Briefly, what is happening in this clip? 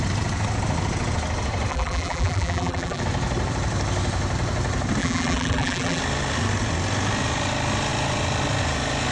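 ATV V-twin engine running close to the rider as it rides a trail, its pitch rising and falling with the throttle.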